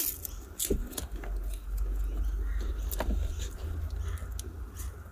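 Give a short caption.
Cloth harness tape being pulled off its roll and wrapped around a wiring loom.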